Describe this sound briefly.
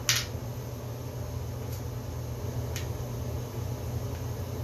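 Short clicks and taps of alphabet puzzle letter pieces knocking against a wooden puzzle board as they are handled and fitted in.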